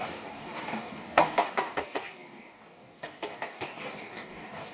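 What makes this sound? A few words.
excavator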